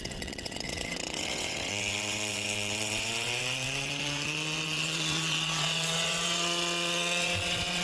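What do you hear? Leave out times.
Motor and rotor of a crop-spraying remote-controlled helicopter drone running.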